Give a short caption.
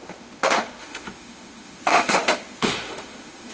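Irregular clicks, knocks and thuds of a hard-shell rooftop tent being closed and its latches fastened, over a steady low hum.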